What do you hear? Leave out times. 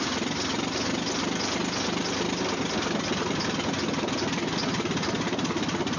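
The 1907 Fiat 130 HP Grand Prix car's 16-litre four-cylinder engine running steadily just after start-up, a fast, even beat of firing pulses.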